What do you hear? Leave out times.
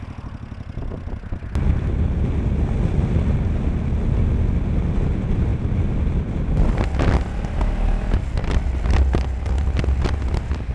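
Honda CX500 V-twin motorcycle engine running under way, picked up by a tiny mini DV camera's built-in microphone along with wind rumble.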